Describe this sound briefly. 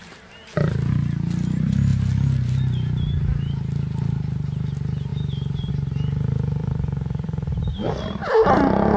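A mating pair of lions growling: a low, rumbling growl.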